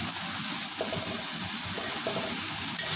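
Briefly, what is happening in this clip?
Water spinach stir-frying in a hot pan: a steady sizzle as the greens are tossed, with a few faint knocks.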